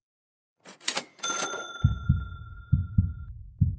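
Logo sting for an outro: a short whoosh, then a bright chime that rings for about two seconds, then a low double thump repeating like a heartbeat.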